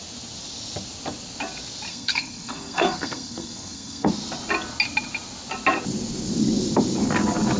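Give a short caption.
Wrench clinking and knocking on black iron gas pipe and fittings as they are turned and tightened: a scatter of sharp metallic clicks, some briefly ringing. Insects buzz steadily behind it.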